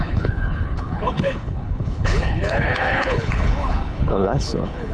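Players shouting during a five-a-side football game, with one sharp thud of the ball being kicked about a second in.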